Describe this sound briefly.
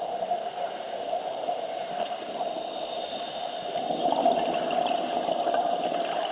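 Underwater sound picked up by a diver's camera.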